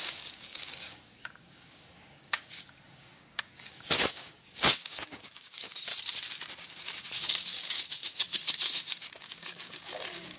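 Rock dust poured from a plastic bottle into a steel bowl of cement, with a gritty rustling and scattered small clicks. Two sharp knocks about half a second apart come around four and a half seconds in, and a quick patter of falling grains follows later.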